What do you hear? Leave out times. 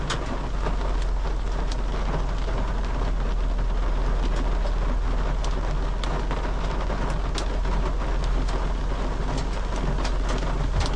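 Heavy rain mixed with small hailstones beating down: a steady hiss full of sharp, irregular ticks from the stones striking.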